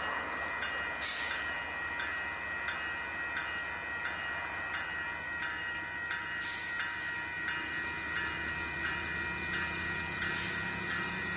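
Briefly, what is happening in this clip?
Railroad grade-crossing warning bell ringing in a steady, even rhythm as the signals flash for an approaching Union Pacific freight train.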